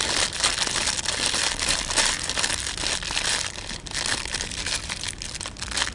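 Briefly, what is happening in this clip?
Plastic packaging crinkling and rustling close to the microphone, with rapid small crackles and a few tearing sounds, as a packet is handled over the food.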